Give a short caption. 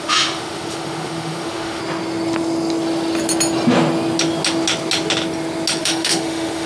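Hand hammer striking a steel strip on a small anvil, each blow ringing metallically.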